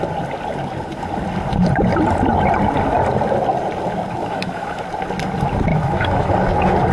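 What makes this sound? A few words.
underwater bubbles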